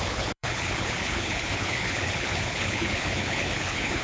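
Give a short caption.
Steady outdoor rushing noise with no distinct events.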